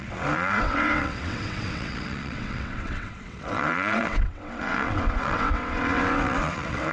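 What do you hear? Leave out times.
Motocross bike engine revving hard and dropping back again and again as it is ridden around a dirt track, its pitch rising and falling with throttle and gear changes. Heard from a helmet-mounted camera.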